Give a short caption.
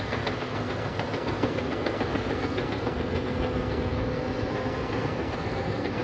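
Crawler bulldozer working dirt: its diesel engine runs steadily under load while the steel tracks clank and rattle.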